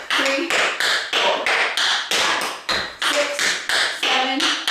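Metal taps on tap shoes striking a board in a quick run of sharp clicks, about three or four a second, as a tap combination is danced at tempo.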